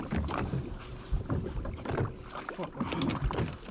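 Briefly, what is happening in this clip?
Water sloshing and slapping against the side of a small open fishing boat, with irregular knocks and splashes at the hull as a fish is brought up alongside.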